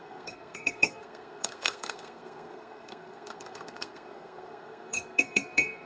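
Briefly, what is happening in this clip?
Making a mug of cocoa: a metal spoon clinks and rings against a ceramic mug in two quick clusters. Scattered handling clicks and clatter follow over a low steady hum.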